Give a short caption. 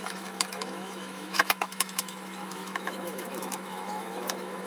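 Scattered clicks and knocks of hands handling wires and the metal amplifier cabinet and front panel during assembly, over a steady low hum.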